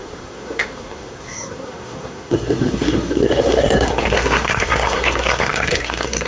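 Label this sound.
sizzling sauce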